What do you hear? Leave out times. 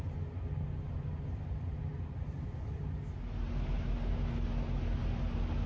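Steady low rumble of an LNG-fuelled ferry underway, its engines and machinery running.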